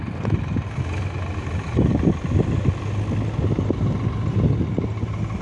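Powertrac 39 hp tractor's diesel engine running steadily, with uneven low rumbles over it.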